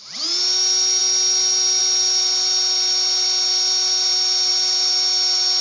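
Electric drill spinning up over about half a second and then running at a steady whine, turning a Fiat Dino Coupe's wiper worm drive and crank mechanism. The mechanism is being tested and runs freely, with nothing wrong with it.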